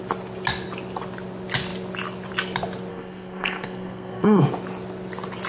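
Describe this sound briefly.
A person eating: faint chewing and biting, with scattered small mouth clicks, including bites of corn on the cob.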